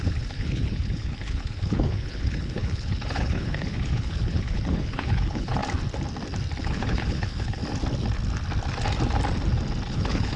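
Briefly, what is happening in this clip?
Mountain bike riding over a dirt trail: wind buffeting the microphone and a low tyre rumble, with frequent knocks and rattles from the bike.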